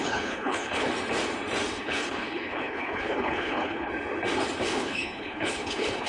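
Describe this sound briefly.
Intermodal container wagons of a freight train rolling past, wheels clacking over the rail joints in quick groups of sharp strokes over a steady rumble.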